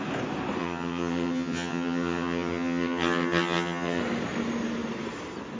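Heavy diesel engines of a city refuse truck and a wheel loader running as they pull up, the engine note dropping in pitch after about a second and a half. A few short clanks about one and a half and three seconds in.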